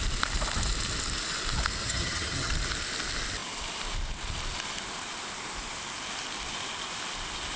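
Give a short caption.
Bacon sizzling steadily in a frying pan on a gas-canister camping stove.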